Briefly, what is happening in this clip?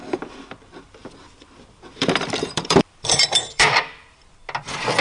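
Metal tools and loose metal parts clinking and clattering as a hand rummages through a tool chest drawer, in three loud bursts of clatter after a little faint handling.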